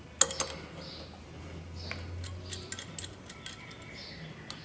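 Light metal clicks and clinks of tools and parts being handled on an engine's cam phaser and timing chain, with one sharp click about half a second in.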